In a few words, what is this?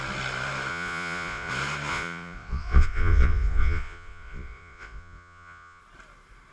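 ATV engine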